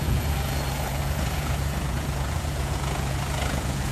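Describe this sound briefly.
Agusta A109E Power twin-turbine helicopter taxiing, lifting off and climbing away overhead.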